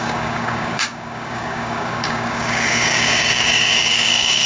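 A single sharp click about a second in, then a small brushed DC motor from a little vacuum starts up on bench DC power and spins up, its whine growing steadily louder.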